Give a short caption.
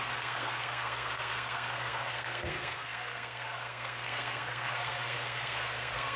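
Chicken pieces sizzling in a frying pan as saluyot (jute mallow) leaves go in and are stirred with a wooden spatula, a steady frying hiss over a low steady hum.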